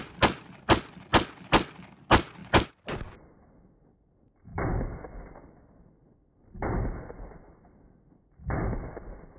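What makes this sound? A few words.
pistol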